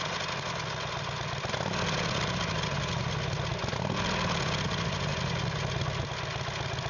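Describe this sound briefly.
2007 Harley-Davidson Sportster's air-cooled V-twin running through its chrome exhaust, idling with several short throttle blips.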